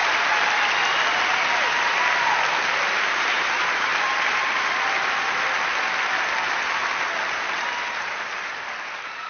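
Ringside audience applauding, the clapping fading away over the last two seconds or so.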